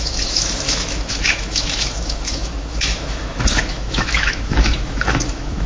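Hands peeling the cracked shell off a hard-boiled egg still wet from cold water: soft wet crackles and small clicks of shell pieces, with one sharper click about two and a half seconds in. The shell comes away easily.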